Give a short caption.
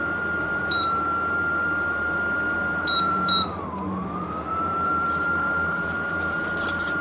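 Newwave induction cooker's cooling fan running with a steady high whine, while aluminium foil is crinkled and pressed onto the glass top, giving scattered crackles.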